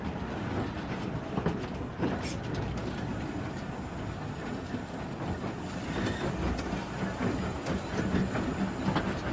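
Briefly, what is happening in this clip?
Narrow-gauge steam train running along the track, heard from the locomotive's footplate.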